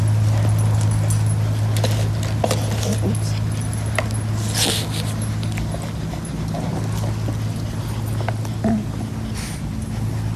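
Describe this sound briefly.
A group of dogs milling about in a yard, with faint dog sounds and a few short scattered clicks over a steady low hum.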